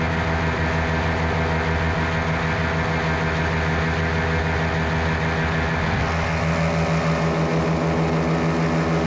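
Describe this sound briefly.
Miniplane Top 80 paramotor's single-cylinder two-stroke engine and propeller running steadily in flight, its pitch shifting slightly several times as the throttle setting changes.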